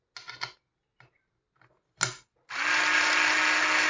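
A few light clicks, then about two-thirds of the way in a 3.6 V cordless screwdriver's motor starts and runs steadily at a constant pitch, driving in reverse to back a screw out of a plywood strip.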